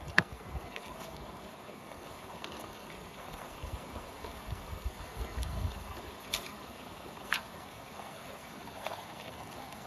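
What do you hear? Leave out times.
A wooden stake being hammered into a canal bed.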